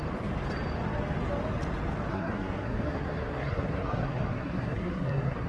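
A steady rushing noise that holds an even level throughout.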